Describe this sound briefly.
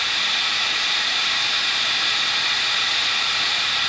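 Compressed air hissing steadily from an air-line blow gun into a heated motorcycle fuel tank through its filler opening, pressurising the tank to push out a dent.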